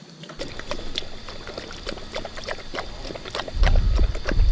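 A dog lapping water from a drinking-fountain bowl, a rapid run of wet laps over water trickling from the spout. A low rumble joins near the end.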